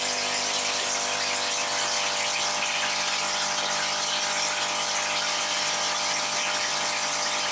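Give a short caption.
Aquarium pump humming steadily over the sound of moving water.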